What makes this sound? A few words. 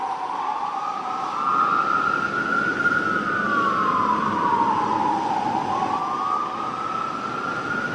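siren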